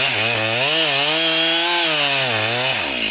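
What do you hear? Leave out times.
Husqvarna 572 XP two-stroke chainsaw at full throttle cutting through a log, its pitch sagging and recovering again and again as the freshly hand-filed chain loads in the wood.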